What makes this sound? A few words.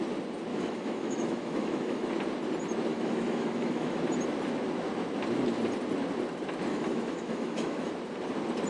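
car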